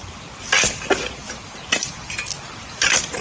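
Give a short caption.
Metal spade digging into grassy soil: about half a dozen sharp, unevenly spaced strikes and scrapes as the blade bites into the ground.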